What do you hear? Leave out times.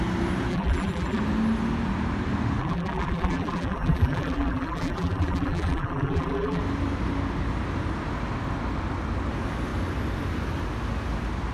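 City street traffic: a steady rumble of passing cars and a city bus engine humming.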